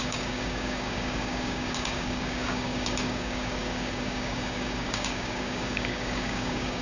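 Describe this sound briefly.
Computer mouse buttons clicking.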